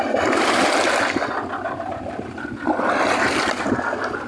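Hooked marlin thrashing at the surface beside the boat's hull, throwing water in two splashing bursts, one just after the start and one about three seconds in, with a couple of sharp knocks.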